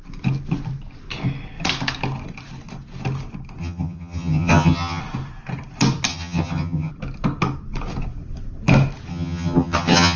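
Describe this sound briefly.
Irregular clicks, snips and knocks of hand tools: wire cutters snipping the house wiring short in the outlet boxes, and tools and parts clattering as they are handled and set down.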